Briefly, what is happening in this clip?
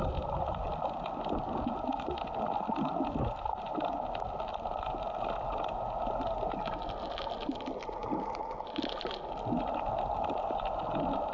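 Underwater sound heard through a camera held below the surface: a steady muffled water hiss with scattered clicks and irregular low thumps.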